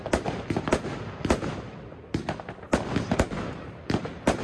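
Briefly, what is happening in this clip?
Argento Leviathan firework going off: a dense, continuous stream of bangs and crackling pops.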